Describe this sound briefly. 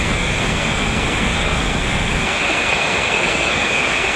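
Steady rush of a waterfall pouring into whitewater.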